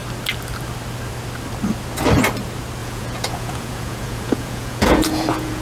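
A few scattered clicks and knocks of handling, the loudest a sharp knock about five seconds in followed by a brief low hum.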